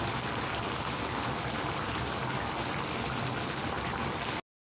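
Pork humba simmering in a pan, the sauce bubbling with a steady, fine crackling sizzle that cuts off abruptly near the end.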